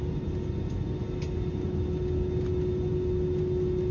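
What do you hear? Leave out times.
Airliner cabin noise while taxiing: a steady jet engine drone with a constant mid-pitched hum over a low rumble.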